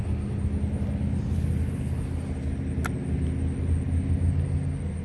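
Steady low engine rumble from a motor vehicle, with a few held low tones that fade out about four and a half seconds in. A single sharp click sounds about two and a half seconds in.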